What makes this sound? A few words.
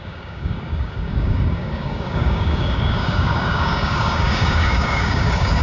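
jet airliner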